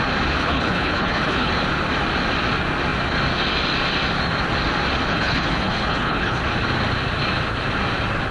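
Steady wind rush and road noise from a moving vehicle, over a low rumble, easing slightly near the end.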